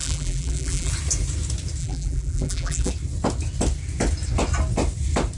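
A steady low rumble, joined about halfway through by a run of sharp, evenly spaced knocks, about three a second.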